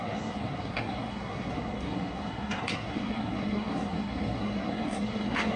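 Mecca Turn 460x1000 lathe running with a steady hum, with three sharp clicks as the feed-gearbox levers are shifted to set the maximum feed rate.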